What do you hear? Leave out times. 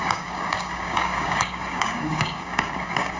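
A large audience applauding in a high-ceilinged hall: first scattered clapping.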